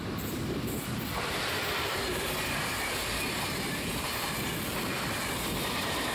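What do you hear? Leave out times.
NS DDZ double-deck electric multiple unit passing at speed, its wheels running on the rails.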